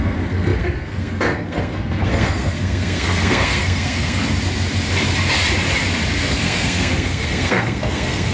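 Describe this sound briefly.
Crane-mounted hydraulic rotary-brush machine running inside an open gondola wagon, scrubbing out leftover coal.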